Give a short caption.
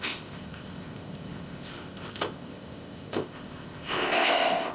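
Steel ball-bearing drawer slides being handled.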